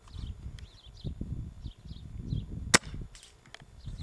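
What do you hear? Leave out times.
Tokyo Marui M870 gas airsoft shotgun firing six-BB shells and being pumped: sharp pops and clacks in about three evenly spaced shot cycles. Wind rumbles on the microphone.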